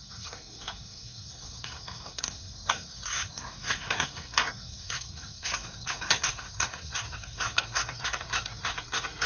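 Hand socket ratchet clicking as a fastener on a mower engine is worked, the clicks sparse at first and then coming in quick close runs from about five and a half seconds in, over a steady hiss.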